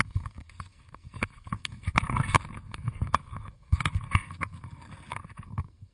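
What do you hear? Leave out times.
Water sloshing and splashing against an aluminium canoe's hull and a camera at the waterline, with knocks. It comes in three noisy spells.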